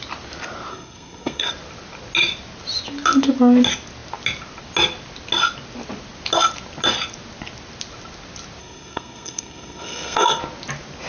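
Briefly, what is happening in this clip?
Metal cutlery clinking against a ceramic dinner plate during a meal: scattered sharp clinks, some with a brief ring.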